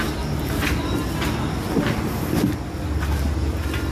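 Footsteps on a concrete floor over a steady low rumble, with two sharp knocks a little past halfway.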